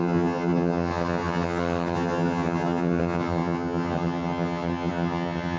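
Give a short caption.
Sea surf breaking along a shallow beach, with wind buffeting the microphone.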